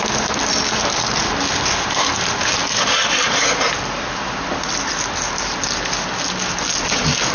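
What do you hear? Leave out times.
A long kitchen knife sawing back and forth through cold boiled veal on a wooden cutting board. It comes in irregular bouts of scraping strokes, with a few sharp taps of the blade against the board.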